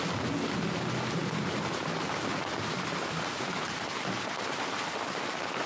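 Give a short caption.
Steady rain falling.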